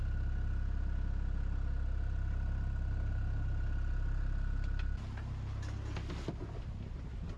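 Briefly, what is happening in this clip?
A small yacht's inboard engine running steadily as the boat motors into a steep chop, with wind buffeting the microphone and waves splashing against the hull now and then.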